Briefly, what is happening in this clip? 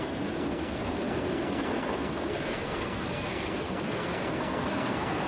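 CSX intermodal freight train passing at close range: a steady rolling rumble of the cars with the wheels clicking over rail joints.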